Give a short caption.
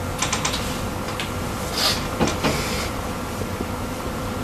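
Scattered light clicks and knocks with a brief swish of cloth: a canvas straitjacket being pulled off and its long straps and buckles handled.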